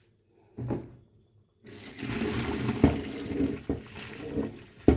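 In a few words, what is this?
pouring water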